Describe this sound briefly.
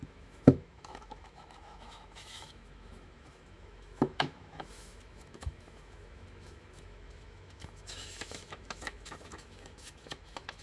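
Paperboard playing-card box being handled and opened by hand.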